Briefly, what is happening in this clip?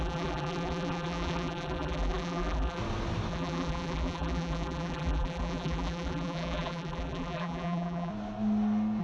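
BMW E46 track car's engine heard from inside the stripped, caged cabin under hard acceleration.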